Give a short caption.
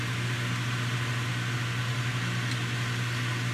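Steak sizzling steadily in a frying pan on a gas burner, over a steady low hum.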